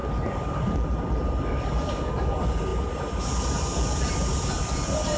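R32 subway car running on an elevated line: a steady, loud rumble of wheels and traction motors with a constant whine. A higher hiss joins about three seconds in.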